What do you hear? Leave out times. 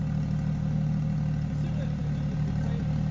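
A Porsche 992 GT3 Touring's 4.0-litre flat-six idling steadily and loudly through an aftermarket Dundon exhaust, with a header in place and the centre muffler removed.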